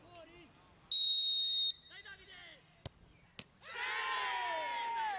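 Referee's whistle blows once for under a second. About two seconds later the penalty is kicked with a sharp knock, and a second knock follows half a second after. Then several spectators shout and cheer for nearly two seconds.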